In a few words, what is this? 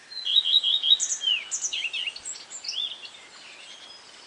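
bird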